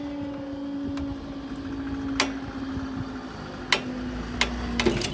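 Train running past, its steady engine tone slowly dropping in pitch and fading out about five seconds in, with a few sharp clicks and then a dense clatter of clicks and rattles near the end.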